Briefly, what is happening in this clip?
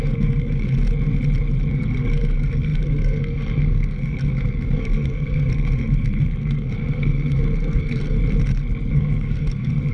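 Mountain bike's front tyre rolling fast over a leaf-covered dirt trail, a loud steady rumble and hum picked up close by a fork-mounted camera.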